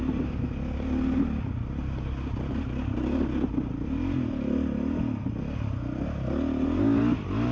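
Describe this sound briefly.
2013 Honda CRF450R's single-cylinder four-stroke engine running on and off the throttle, revs rising and falling continually, heard from a helmet camera. The bike rattles and clatters as it rides over rocks.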